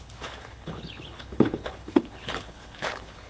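Footsteps on gravel, a person walking at an even pace with a crunch about every third of a second, two of them louder about halfway through.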